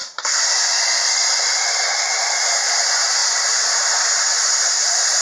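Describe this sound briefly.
Cutting torch cutting through the steel plate that held a trailer jack.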